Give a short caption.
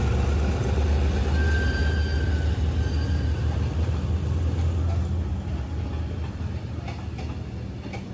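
Diesel-electric locomotive of a passenger train passing.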